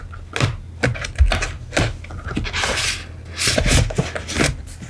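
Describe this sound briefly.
Hands leafing through a thick stack of paper and card stock pages, with crisp rustles and quick sharp taps and flicks of card edges, irregular throughout.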